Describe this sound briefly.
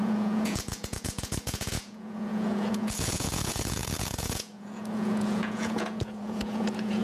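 MIG welder arc crackling as the sheet-metal hat dome is welded on.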